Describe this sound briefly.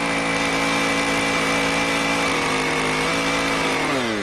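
Gas chainsaw running at high revs, cutting lengthwise along a log.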